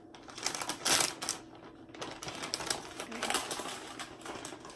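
Plastic bag of shredded cheese crinkling and crackling as it is torn open by hand, with a louder crackle about a second in.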